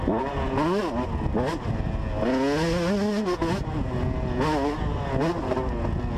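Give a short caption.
KTM 150 SX two-stroke motocross engine under hard riding, revving up and falling back over and over as the rider shifts and rolls on and off the throttle. Wind rushes over the helmet-camera microphone.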